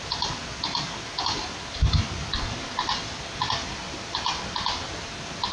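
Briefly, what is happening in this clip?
Computer mouse clicking.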